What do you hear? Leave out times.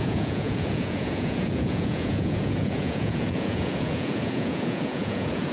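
Sea waves surging on the beach, with wind buffeting the microphone.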